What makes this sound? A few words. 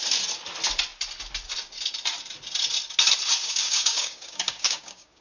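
clatter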